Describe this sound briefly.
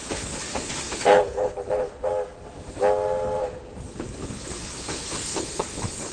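Steam-hauled train running along the line with steady rumble and wheel clatter.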